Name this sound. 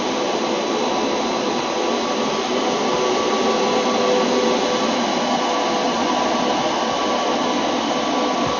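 cooling fan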